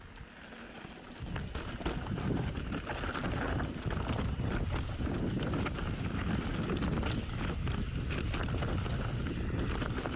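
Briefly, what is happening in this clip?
Mountain bike descending a rocky trail.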